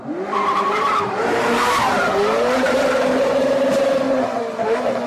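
Sports car engine revving hard, its pitch climbing in the first half second and again about two seconds in, then held high, with tyre squeal as the car slides.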